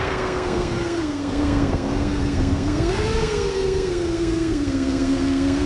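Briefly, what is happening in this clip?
FPV racing drone's electric motors and propellers whining steadily, several close pitches rising and falling together as the throttle changes, over wind rush on the microphone.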